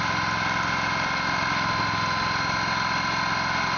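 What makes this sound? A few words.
engine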